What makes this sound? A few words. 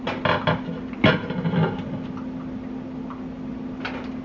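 pouring liquid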